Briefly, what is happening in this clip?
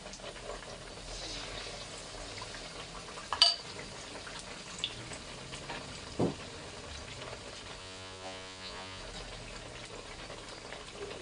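Battered breadfruit slices deep-frying in a wok of hot oil: a steady bubbling sizzle, with a few sharp clicks now and then.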